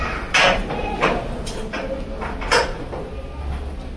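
A few sharp, irregular clicks and knocks as a Yamaha R15 V3's side mirror is tightened onto its mount by hand and tool, the loudest about half a second in.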